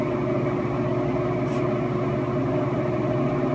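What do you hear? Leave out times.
Steady mechanical hum holding one constant pitch, with a few faint brief clicks.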